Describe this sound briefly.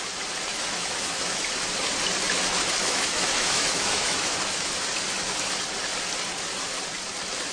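Torrential rain pouring down, a dense, steady hiss of a heavy downpour that swells and eases in slow waves.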